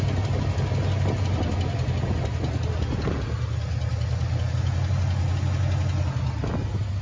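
1972 Buick GS 455's big-block V8 running steadily at an even speed, an engine the owners believe has a serious internal fault and needs replacing.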